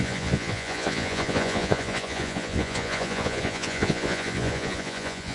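Wind-driven waves splashing and washing onto the shore, with gusts buffeting the microphone and irregular crunching footsteps on the wet bank.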